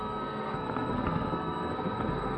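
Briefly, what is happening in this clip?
Easy Star 2 RC plane's electric motor and pusher propeller whining steadily in flight, with wind rush on the onboard camera's microphone.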